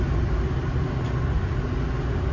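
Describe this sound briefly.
Amtrak Piedmont passenger train coach in motion, heard from inside the car.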